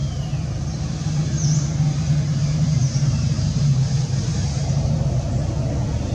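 Steady low engine rumble of a motor vehicle running nearby, swelling a little about a second in. A few faint, short high chirps sound over it.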